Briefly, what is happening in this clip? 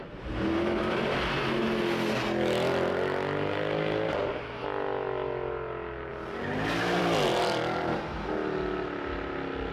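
Mercedes-Benz C63 AMGs with their 6.2-litre naturally aspirated V8s accelerating hard past one after another, about four loud pulls. In each, the exhaust note rises in pitch and drops back before climbing again.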